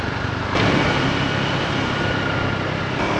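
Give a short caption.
Motor scooter engine running steadily while riding, with wind noise on the microphone.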